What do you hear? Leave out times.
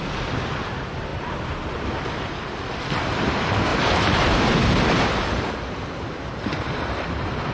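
Small surf waves breaking and washing up on a sandy beach.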